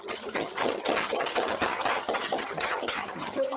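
Audience applause: many hands clapping steadily.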